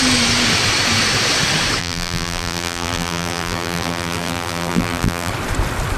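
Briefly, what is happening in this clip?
Steady rush of falling water, like heavy rain.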